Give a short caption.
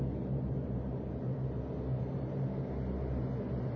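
Twin-engine turboprop airliner's engines and propellers droning steadily with several held tones as the plane taxis toward the listener.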